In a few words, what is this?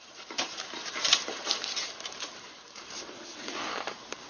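handling noise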